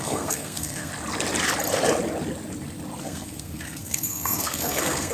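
Sea water lapping and sloshing against shoreline rocks, swelling about two seconds in and again near the end, over a low wind rumble on the microphone.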